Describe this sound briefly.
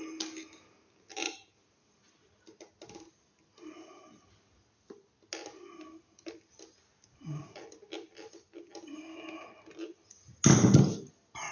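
Pliers working the small metal mounting tabs on a new duplex wall receptacle to break them off: irregular small clicks, creaks and rustles of metal and plastic being handled.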